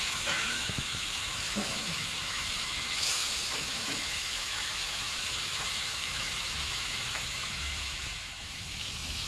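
Masala-coated fish pieces shallow-frying in hot oil on a large dosa griddle: a steady, loud sizzle.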